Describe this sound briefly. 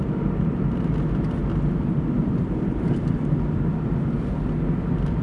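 A car's engine and tyre noise, heard from inside the car as it drives at a steady pace.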